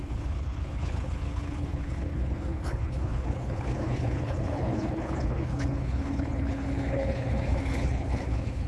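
Steady engine hum of an idling vehicle, with a low wind rumble on the microphone.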